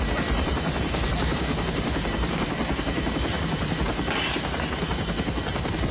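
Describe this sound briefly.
UH-1 Huey helicopter in flight, heard from inside the troop cabin: a steady, rapid beat of the rotor blades over the engine.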